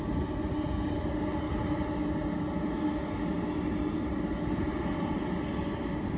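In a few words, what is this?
jet engine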